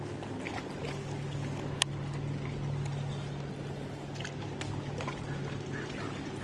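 A bass boat's electric trolling motor humming steadily, holding the boat along the bank. There is a single sharp click about two seconds in, and a few faint ticks.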